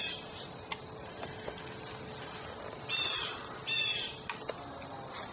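Steady high-pitched chorus of crickets, with a few short chirps near the start and around the middle, and a few light clicks.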